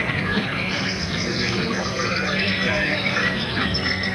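Several caged white-rumped shamas singing at once in competition: a dense, unbroken tangle of overlapping whistles and trills, over a faint steady low hum.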